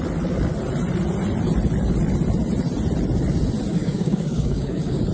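Mi-17 helicopter idling on the ground, its turbines and main rotor making a steady hum with rotor wash buffeting the microphone.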